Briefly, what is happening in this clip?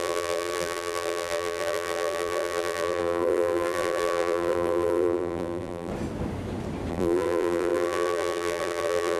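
Steam whistle of Cass Shay locomotive #11 blowing three blasts.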